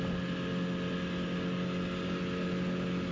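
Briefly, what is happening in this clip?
Small outboard motor pushing an open boat along at speed.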